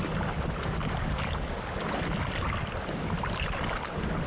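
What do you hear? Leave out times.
Small waves lapping and washing over a rocky shoreline in short irregular splashes, with wind rumbling on the microphone.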